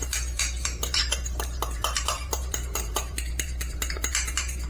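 A fork stirring a creamy sauce in a small glass bowl, clinking and scraping against the glass in quick, irregular clicks.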